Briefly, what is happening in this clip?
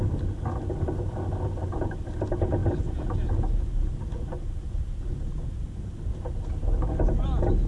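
Steady low rumble of wind buffeting an outdoor camera microphone.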